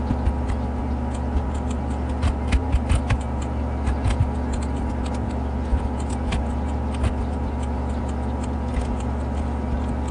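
Scattered clicks of a computer mouse and keyboard keys, irregular and a few per second, over a steady low electrical hum.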